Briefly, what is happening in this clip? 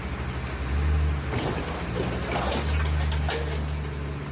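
John Deere wheel loader's diesel engine running and revving up under load several times.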